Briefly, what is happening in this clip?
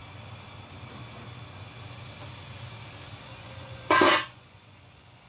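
Water boiling steadily in a wok under a stainless steel dome lid, which is lifted off.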